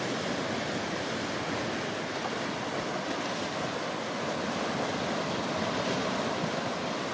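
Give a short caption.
Sea surf washing and breaking over a rocky shore: a steady rush of water that swells and eases a few times.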